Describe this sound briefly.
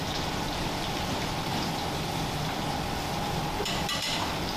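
Butter and black pepper sizzling steadily in a small stainless steel sauté pan on an induction hob, beside a pot of pasta on the boil.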